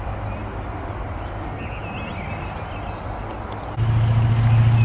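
Diesel shunting locomotive's engine running with a steady low hum; about four seconds in it suddenly gets much louder and stays up. Faint bird chirps in the background.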